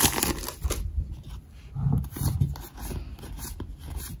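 Crinkling of a foil booster pack wrapper that dies away after about a second, followed by faint rustling and sliding of trading cards being handled.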